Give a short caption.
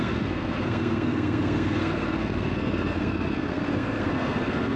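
Triumph Scrambler 1200 XC's 1200 cc parallel-twin engine running on the move, its pitch climbing and dropping in steps as the rider works the throttle and changes gear.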